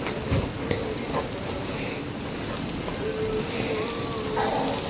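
Butter melting and sizzling faintly on a hot griddle as it coats the surface, a steady low hiss.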